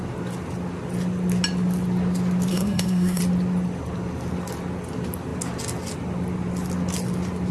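Charred skin being peeled by hand off fire-roasted eggplants: soft crackling and scattered small clicks as the brittle flakes come away and drop onto a ceramic plate, over a steady low hum.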